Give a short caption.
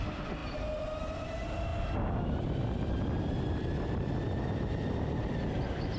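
Go-kart running at speed, heard from the driver's seat: its motor whine glides down and up as the kart slows for corners and accelerates out of them.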